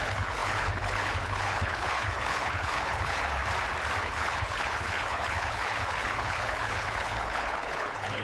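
Stadium crowd applauding steadily, the clapping dense and sustained; a man's voice comes in over it near the end.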